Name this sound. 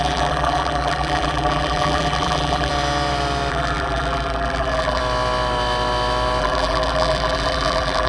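aircraft motor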